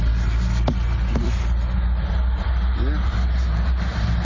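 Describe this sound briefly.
Steady low rumble of a truck's diesel engine idling, heard from inside the cab, with a few sharp knocks as the cab's ceiling lining is pulled open.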